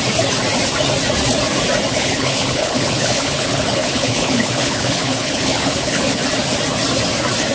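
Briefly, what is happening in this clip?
Mountain valley stream flowing steadily, a continuous babble of running water.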